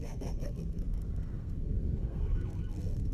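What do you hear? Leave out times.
Wind buffeting an action-camera microphone on a kayak, a steady low rumble.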